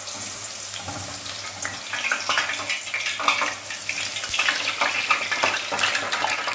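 Eggplant slices deep-frying in hot oil in a stainless steel pot: a loud, crackling sizzle that starts abruptly as the slices go in and keeps on steadily.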